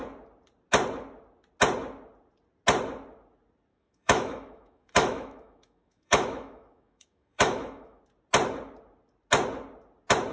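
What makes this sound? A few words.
pistol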